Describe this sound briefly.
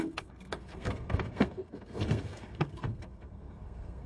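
Keys on a keyring jangling and clicking in the lock of a Thule roof cargo box as it is unlocked and opened.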